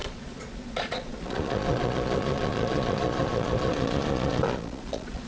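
Janome electric sewing machine stitching a seam in a jacket sleeve for about three seconds, starting about one and a half seconds in, then stopping with a sharp click.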